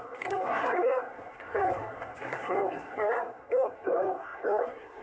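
A pack of hounds barking and yelping, many arched calls overlapping one another in a continual chorus.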